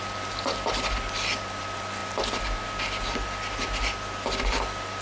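Chef's knife slicing through a roast chicken breast on a wooden chopping board: quiet, soft scraping strokes as the blade cuts, and about five light knocks as it meets the board.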